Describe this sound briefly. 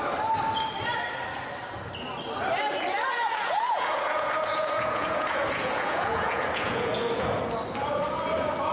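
Basketball bouncing on a hardwood gym floor during a game, with players and spectators calling out across the hall.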